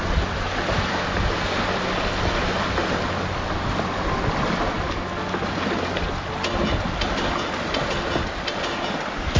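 Small waves washing onto a shell-and-pebble beach, with wind on the microphone.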